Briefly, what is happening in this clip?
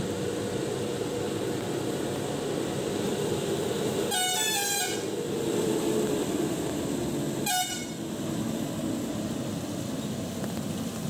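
Road traffic climbing through a hairpin bend on a wet road: engines running steadily and tyres hissing on the wet tarmac.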